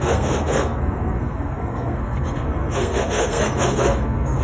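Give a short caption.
Paintbrush scrubbing across canvas in quick back-and-forth strokes, a scratchy rubbing.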